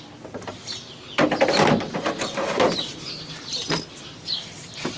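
Handling noises: a scrape and knock about one and a half seconds in, then single sharp clicks near three and four seconds, as the spliced power cable of a water pump is moved about. Faint bird chirps sound in the background.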